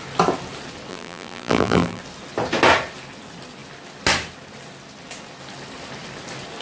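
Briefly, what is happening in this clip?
Wooden spatula knocking and scraping against a frying pan of simmering vegetables.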